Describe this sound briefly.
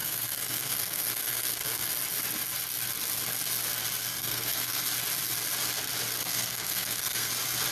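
Hobart Handler 125 flux-core wire-feed welder laying a bead on steel angle iron.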